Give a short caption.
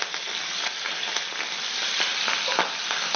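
Green chillies and cumin seeds sizzling in hot oil in a kadai, with frequent crackling pops, as a wooden spatula stirs them.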